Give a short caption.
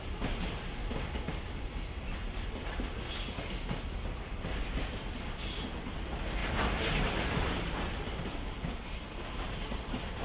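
A JR Freight train hauled by an EH500 electric locomotive rolling through the yard. Its wheels click steadily over rail joints.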